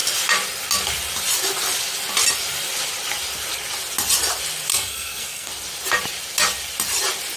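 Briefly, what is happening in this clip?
Minced meat sizzling as it fries in a kadai, still raw and giving off its own juices. It is stirred with a perforated steel spoon that scrapes and clicks against the pan about a dozen times at irregular intervals.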